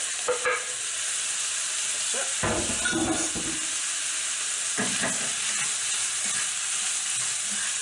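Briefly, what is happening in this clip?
Diced ham and mixed vegetables sizzling in oil in a wok on medium-to-high heat, with the scrape and tap of a spoon stirring them.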